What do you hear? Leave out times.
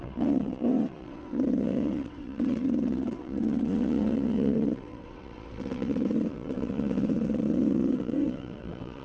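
Yamaha YZ250 two-stroke dirt bike engine on the move, revving up and dropping off again and again as the throttle is worked on and off, with short lulls between bursts.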